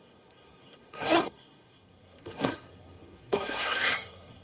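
Two short scraping sounds, then a stainless steel pot lid scraping against the rim and ringing as it is lifted off the steaming pot, about three and a half seconds in.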